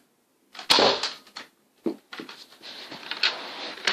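Nerf blaster firing a single dart about a second in, one sharp pop, followed by rustling and handling noise with a few light clicks.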